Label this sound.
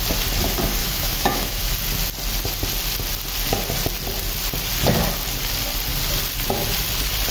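frying food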